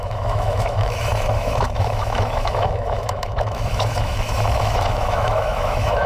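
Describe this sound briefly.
Mountain bike riding fast over a dirt forest singletrack, heard through a handlebar-mounted camera: a steady rumble of tyres on the trail with rattling and knocks from the bike over bumps.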